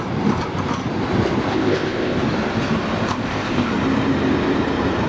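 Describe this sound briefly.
A Class 37 diesel locomotive passing at the rear of a short test train.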